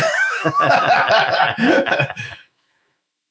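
Men laughing hard together, a burst of overlapping laughter that cuts off suddenly about two and a half seconds in.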